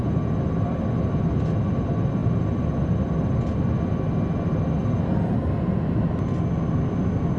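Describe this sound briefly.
Steady drone of an aircraft's engines and rushing air, heard from inside the cabin, with a thin steady whine running through it.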